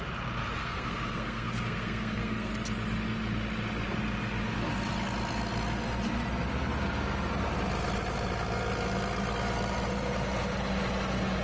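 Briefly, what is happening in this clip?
Heavy diesel machinery working a maize field.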